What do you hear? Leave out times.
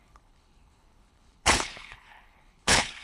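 Three rifle shots fired at a running feral boar.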